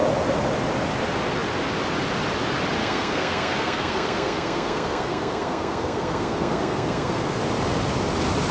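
Strong tropical wind blowing across a lagoon, with small waves washing on the shore: a steady rushing noise.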